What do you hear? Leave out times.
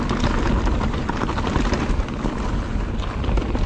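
Electric mountain bike riding fast down a rough dirt and stone trail: a steady rumble of tyres over loose gravel and rocks, with quick rattles and clatter from the bike, and wind buffeting the microphone.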